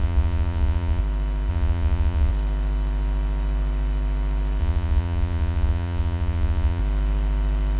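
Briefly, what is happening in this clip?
Steady electrical hum from the recording chain, with a faint high whine that drifts slightly up and down in pitch.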